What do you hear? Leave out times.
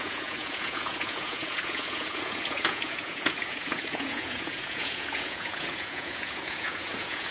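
Rainwater running and pouring as a steady rush: runoff splashing from roof spouts onto a wet concrete alley and flowing along the ground.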